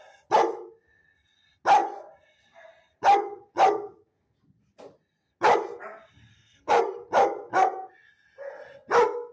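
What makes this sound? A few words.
dog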